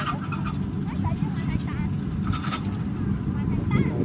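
A steady low rumble, with bird calls on top: two short rasping calls, one near the start and one about two and a half seconds in, and a few faint chirps.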